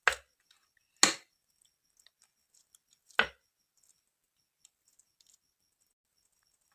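Metal spoon knocking against a tray while pressing and spreading thick barfi mixture flat: three short knocks, the second about a second after the first and the third about two seconds later, with only faint scraping ticks between.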